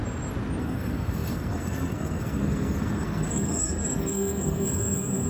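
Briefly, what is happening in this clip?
Road traffic.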